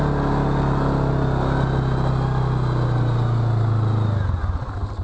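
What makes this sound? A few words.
ATV engine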